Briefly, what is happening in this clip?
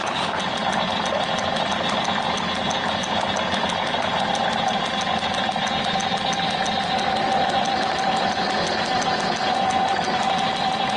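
Drill press running steadily with a constant tone while drilling centre holes through rubber hockey pucks.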